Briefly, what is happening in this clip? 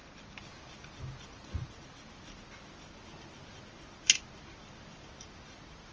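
Block of cheese grated on a small metal box grater: quiet, steady scraping.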